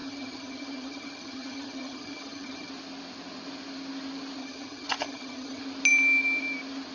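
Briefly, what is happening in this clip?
Light aircraft engine drone heard through the cockpit headset intercom: a steady low hum under a hiss.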